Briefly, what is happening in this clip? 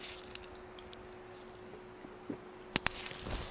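Rustling and handling noise close to the microphone as a surgical face mask is pulled down and put back on.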